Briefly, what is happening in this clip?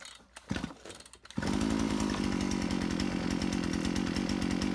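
Two-stroke petrol brush cutter pull-started: a few short tugs on the starter cord.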